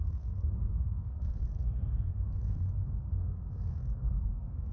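Wind rumbling on the microphone, uneven and steady throughout, with faint short high scratchy sounds about once a second.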